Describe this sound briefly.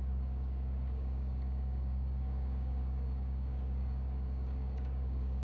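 Tow truck's engine running at a steady speed, with a faint steady whine over it, while it powers the winch that pulls a tipped pickup upright.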